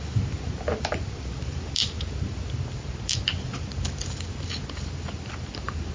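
Scattered sharp plastic clicks and taps as a small plastic nail-polish bottle is handled and its brush cap is twisted off. The loudest click comes about one and a half seconds in, and a cluster follows a second or so later.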